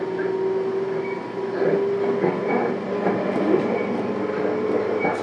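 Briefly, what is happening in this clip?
JR Kyushu 415 series 1500-subseries electric train heard from aboard a motor car: the traction motors and gears whine in several tones that rise steadily in pitch as the train gathers speed, over running rumble and scattered clicks from the wheels crossing rail joints.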